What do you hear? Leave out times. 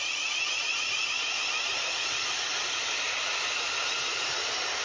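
Thameslink Class 700 (Siemens Desiro City) electric train pulling out of the platform, its traction motors giving a loud whine of several tones.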